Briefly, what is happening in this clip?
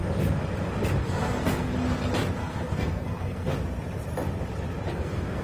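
Freight train of loaded flat wagons rolling past close by over a steel truss railway bridge: a steady heavy rumble with scattered wheel clanks and clicks.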